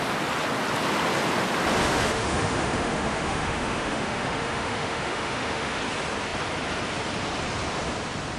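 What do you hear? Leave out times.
Ocean surf: waves washing and breaking in a steady hiss that swells and eases.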